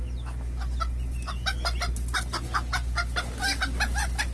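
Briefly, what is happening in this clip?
Chicken clucking: many short clucks in quick succession, over a steady low hum.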